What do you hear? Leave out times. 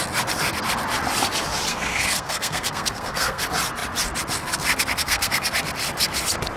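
Sandpaper rubbed by hand in rapid back-and-forth strokes around the edges of a van's rear brake-light opening, on the painted steel body.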